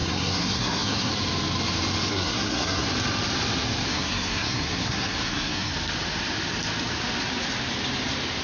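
A car driving past on a wet road, its tyres hissing on the water, over a steady wash of street noise.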